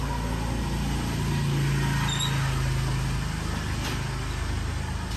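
A vehicle engine running at idle close by: a steady low hum that swells around the middle and eases off toward the end.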